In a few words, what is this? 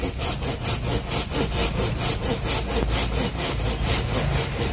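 hand saw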